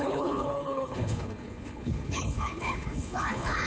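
Excited voices of children and adults: a drawn-out "wow" trailing off in the first second, quieter crowd chatter, then more excited exclamations near the end.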